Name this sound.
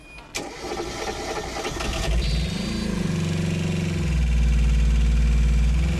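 diesel engine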